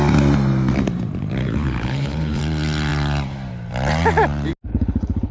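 Small pit bike engine running on a dirt track, its pitch drifting with the throttle, with a short rev up and back down near the end. After an abrupt cut, a closer pit bike engine runs with a rapid, even beat.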